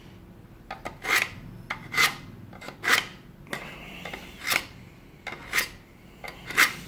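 A multitool's steel blade drawn through a handheld knife sharpener's slot: about six short rasping strokes, roughly one a second, starting about half a second in.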